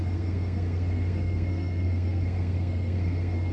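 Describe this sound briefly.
Steady, unbroken low drone of an offshore oil and gas platform, from its running machinery and burning gas flare, with a faint constant high whine over it.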